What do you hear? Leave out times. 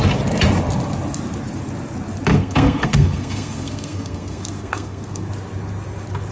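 A few knocks and clatters over a steady low hum.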